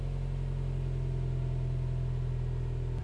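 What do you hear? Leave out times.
Subaru S207's turbocharged flat-four engine heard through its stock STI quad-tip exhaust.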